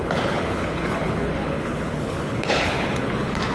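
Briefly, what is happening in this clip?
Open ballpark ambience with a steady background murmur, broken by a few sharp cracks of ball and bat or ball and glove during baseball practice.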